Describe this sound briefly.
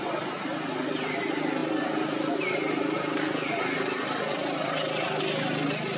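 Outdoor ambience.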